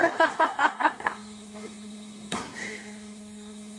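A ball of pizza dough slammed down onto a kitchen worktop: one heavy thud about two and a half seconds in, over a steady electrical hum. A voice is heard in the first second or so.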